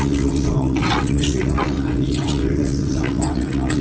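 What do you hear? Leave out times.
Close-miked wet chewing and squelching sounds of eating baby octopus in thick spicy sauce, with scattered short smacks and clicks, over a steady low hum.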